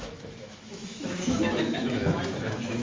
Choire practice in school, Tartu, Estonia
choire, talk, footsteps
Tartu maakond, Eesti, European Union